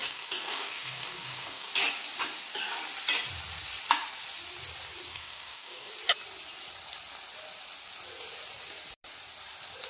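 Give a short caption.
Eggplant and onion pieces sizzling as they fry in oil in a wok.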